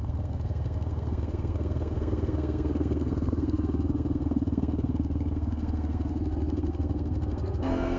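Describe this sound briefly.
Kawasaki Brute Force ATV's V-twin engine running as it is ridden along a gravel trail.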